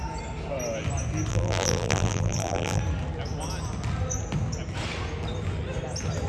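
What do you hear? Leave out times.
Basketball game play in a gym: a ball being dribbled on the hardwood floor, with sneakers squeaking and voices calling out across the echoing hall.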